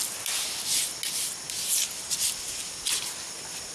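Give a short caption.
A steel bricklayer's trowel knocking on bricks and scraping cement mortar.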